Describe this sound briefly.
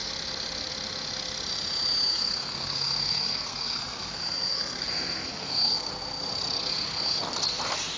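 Electric RC helicopter (Honey Bee King 2) in flight, a high motor-and-rotor whine wavering in pitch as it moves.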